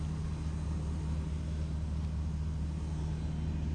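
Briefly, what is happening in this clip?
Isuzu cab-over Nitehawk sweeper truck running steadily while sweeping, a loud low engine drone with occasional sharp clicks.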